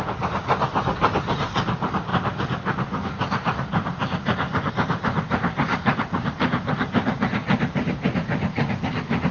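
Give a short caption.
Steam locomotive working hard as it hauls a passenger train, its fast, even exhaust beats running over the rumble of the coaches on the rails.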